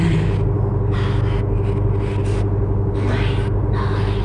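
Soft, short swishes about a second apart as hands work yarn on a crochet hook, over a steady low hum. A brief voiced sound comes right at the start.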